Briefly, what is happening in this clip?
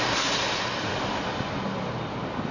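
The tail of a CSX freight train of refrigerated boxcars passing at speed and receding: the rush of steel wheels on rail fades steadily away.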